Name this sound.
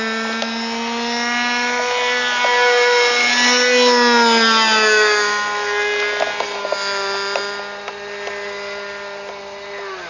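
model airplane engine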